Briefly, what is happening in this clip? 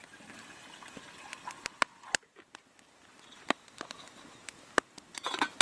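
Wood fire of split kindling crackling, with sharp pops scattered throughout.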